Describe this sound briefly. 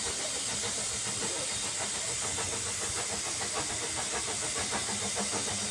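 Narrow-gauge steam tank locomotive No. 190 arriving with its train: a steady steam hiss with rhythmic exhaust chuffs that grow louder as it draws near.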